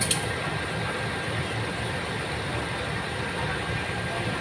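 CC203 diesel-electric locomotive rolling slowly past at close range, its diesel engine running with a steady low rumble. A brief faint high click comes near the start.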